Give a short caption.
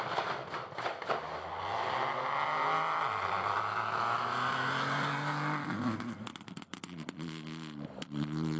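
Several Peugeot 208 Rally4 rally cars, with turbocharged 1.2-litre three-cylinder engines, accelerating hard past one after another. The engine pitch climbs and drops with each gear change, and short sharp pops come between shifts.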